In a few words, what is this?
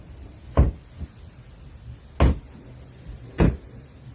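knock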